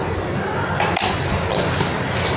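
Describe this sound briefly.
Low steady room noise with a few short, sharp clicks.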